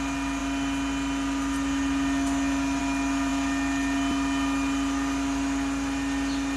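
Crane engine running steadily while it holds a lifted load, a strong, even mechanical hum over a low rumble.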